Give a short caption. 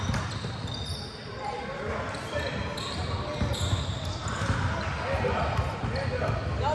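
Basketball game in a large gym: balls bouncing on the hardwood court, sneakers squeaking, and spectators' voices echoing, with a few short, high squeals.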